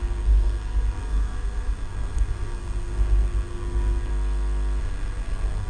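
Steady electrical mains hum, a low drone with a stack of even overtones, unchanging throughout. No other sound stands out.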